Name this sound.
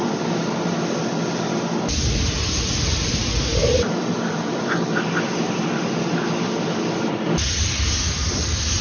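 spray gun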